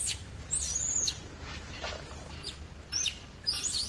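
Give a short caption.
Baby long-tailed macaque screaming in distress, over and over, as it is pulled at.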